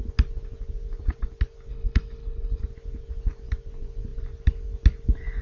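Pen stylus clicking and tapping on a writing tablet as a word is handwritten: irregular sharp clicks, a few a second, over a faint steady electrical hum.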